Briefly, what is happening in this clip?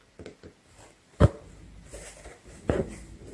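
Needle and thread worked through cotton fabric stretched taut on an embroidery hoop.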